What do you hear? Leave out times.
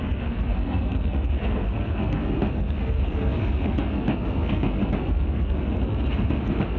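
Osaka Metro Midosuji Line 21 series electric train running in alongside the platform at close range, its wheels and motors rumbling steadily on the rails.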